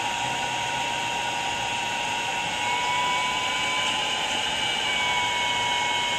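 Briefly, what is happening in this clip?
Steady whir of a Puhui T-862++ infrared rework station's cooling fan running while the top heater reflows the VRAM chips, with a thin high whine over the rushing air.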